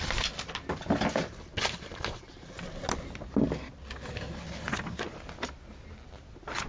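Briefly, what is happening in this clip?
Paper catalogs and brochures being handled and shuffled.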